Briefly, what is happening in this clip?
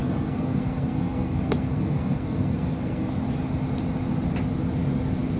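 Steady mechanical room hum with a constant low tone. A few faint light taps.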